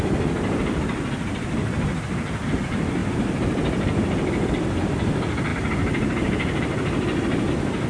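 Steam locomotive running unseen, a steady low rumble of exhaust and train noise.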